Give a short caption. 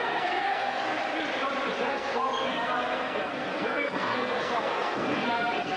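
Several voices talking and calling out over one another during a basketball game, with a basketball bouncing on the court a few times.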